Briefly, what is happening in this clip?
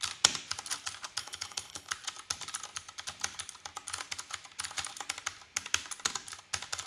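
Typing on a Vortex Race 3 mechanical keyboard as a sound test.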